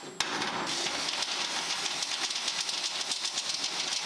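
Electric drill bit grinding and chattering as it cuts through hard sheet steel, with a brief break about half a second in. The bit is of poor quality and struggles with the hard steel.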